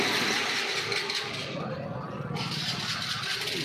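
Busy street noise: chatter of a crowd mixed with a motor vehicle running close by.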